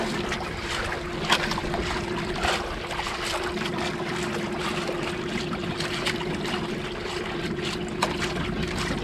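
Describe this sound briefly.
Outrigger fishing boat's engine running steadily, a constant hum, with water slapping against the hull and scattered small knocks and clicks.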